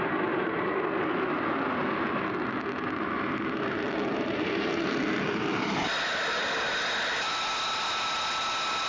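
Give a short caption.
Single F135 turbofan of an F-35A at high power, a broad steady roar as the jet lifts off and climbs away.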